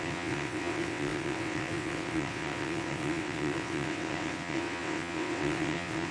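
A steady low mechanical hum with an even hiss, unchanging throughout, like a motor running in the room.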